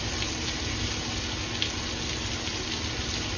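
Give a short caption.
Pork chops frying in melting butter in a cast iron skillet: a steady sizzle with a few faint crackles.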